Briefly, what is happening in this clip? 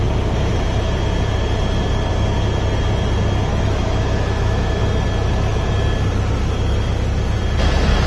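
Helicopter in flight heard from inside the cabin: steady, loud rotor and engine noise, a deep rumble with a faint high whine. The sound changes abruptly a few times.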